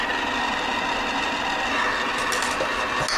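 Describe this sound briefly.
Gas soldering torch burning with a steady hiss while heating the solder join of a silver ring until the solder melts and flows.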